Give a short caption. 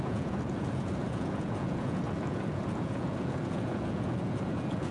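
Jet airliner's engines at takeoff thrust, heard from inside the cabin: a steady, loud, even noise through the takeoff roll and climb-out.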